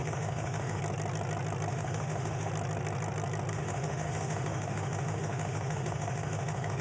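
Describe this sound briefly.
Demolition derby truck's engine heard from on board.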